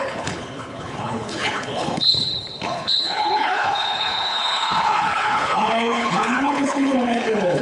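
Indoor five-a-side football: a few thuds of the ball being struck. About two and a half seconds in, a shrill whistle sounds, broken once, over a burst of shouting and cheering from players and spectators as a goal is scored.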